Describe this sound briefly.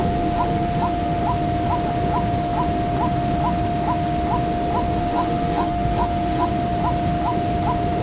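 White-breasted waterhen (kareo) calling.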